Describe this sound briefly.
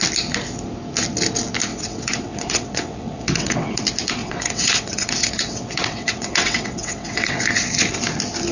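A sheet of origami paper being folded, creased and pressed by hand, with short, irregular paper crinkles and crackles.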